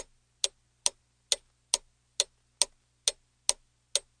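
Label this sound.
clock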